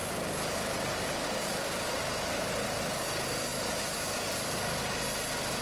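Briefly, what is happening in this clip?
Airbus H135 helicopter's twin Pratt & Whitney PW206B3 turboshaft engines and main rotor running on the ground.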